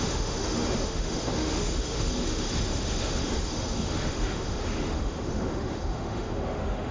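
Skis sliding fast down the metal divider between escalators, a loud, steady rumbling scrape with no let-up.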